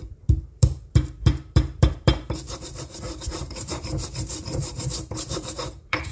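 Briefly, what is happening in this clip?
Stone pestle grinding coriander seeds, kencur, turmeric and salt against a volcanic-stone mortar (cobek and ulekan).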